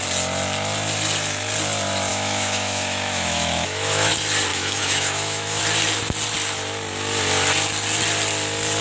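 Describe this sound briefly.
Chinese-made Honda-type four-stroke backpack brush cutter running under throttle while its cutting head slashes through tall grass and weeds. The engine note wavers up and down as the load and throttle change.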